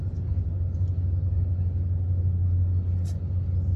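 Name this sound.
ambient rumble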